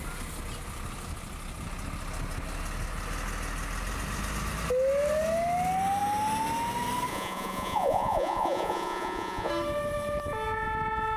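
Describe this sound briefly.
MAN LE280 heavy fire engine's diesel engine running and growing louder as it pulls out and passes.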